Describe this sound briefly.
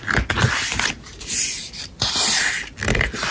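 Glossy pages of a K-pop album photobook being turned and smoothed flat by hand: a string of faint paper swishes and rustles with short pauses between.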